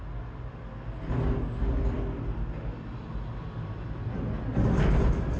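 Detachable gondola lift cabin coasting into the station on its overhead rail and tyre drive, with a steady low mechanical rumble that grows louder about one and a half seconds in. A brief louder rattling rush comes about four and a half seconds in as the cabin passes close.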